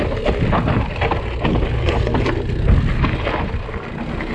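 Mountain bike rolling fast down a rocky dirt trail: tyres crunching over loose stones and dry ground, with frequent irregular clacks and rattles as the wheels hit rocks and the bike jolts.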